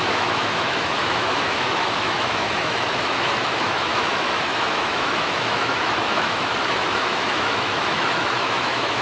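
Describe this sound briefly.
Steady, even rushing noise, like heavy rain or running water.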